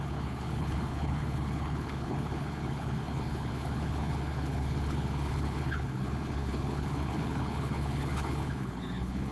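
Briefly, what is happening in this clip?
Caterpillar D5K XL crawler dozer's diesel engine running steadily under load, with scattered sharp cracks and knocks as the machine works through brush and loose soil.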